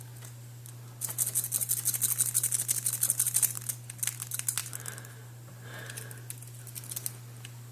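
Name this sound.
lock pick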